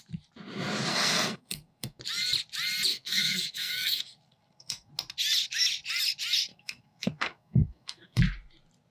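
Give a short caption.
Small metal parts of a Toyan V8 model engine kit being handled and screwed together.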